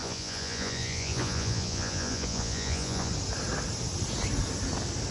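Steady high-pitched chorus of insects, with faint footsteps of someone walking on a paved path.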